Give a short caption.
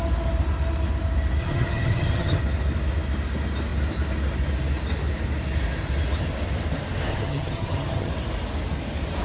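A freight train passing close by.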